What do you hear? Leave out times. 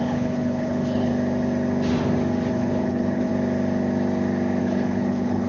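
A machine running steadily: an even hum held at one pitch.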